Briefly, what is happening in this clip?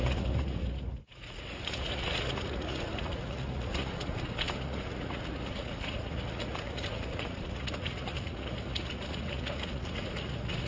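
A bicycle riding along a paved trail, heard from a handlebar-mounted camera: a steady low rumble of tyres and wind.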